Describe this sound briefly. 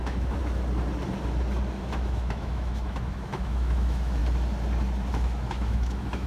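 Strasburg Railroad passenger coaches rolling past close by, their steel wheels clicking over the rail joints.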